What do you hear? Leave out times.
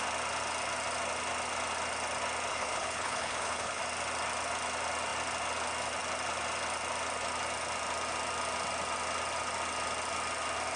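16mm film projector running during the transfer of a silent film: a steady mechanical whir with a few fixed tones, at an even level throughout.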